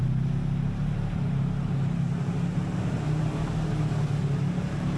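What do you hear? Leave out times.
Side-by-side UTV engine running steadily at low revs, close to the microphone.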